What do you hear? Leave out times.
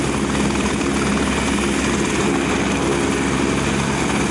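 Single-turbine AS350 Écureuil helicopter running on the ground with its rotors turning: a steady rotor beat under a constant high turbine whine.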